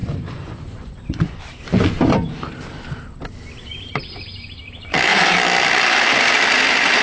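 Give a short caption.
Corded jigsaw cutting through a laminate floor plank. Scattered knocks come first.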